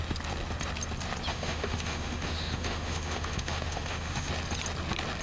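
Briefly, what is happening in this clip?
Quarter horse gelding's hooves striking a dirt track at a trot: an even run of light hoofbeats.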